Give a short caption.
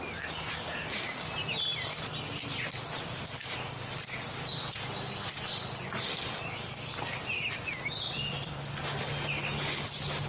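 Birds chirping outdoors, over a string of irregular sharp knocks and rustles.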